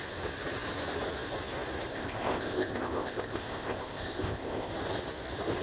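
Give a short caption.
Hazara Express passenger coach rolling along the track: steady running noise of wheels on rails, with a clattering rhythm and a few sharper clicks now and then.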